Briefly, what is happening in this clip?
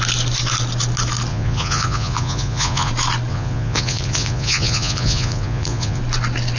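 Foil-and-plastic blister pack crinkling and clicking against teeth as it is bitten and pressed onto them: scattered sharp crackles.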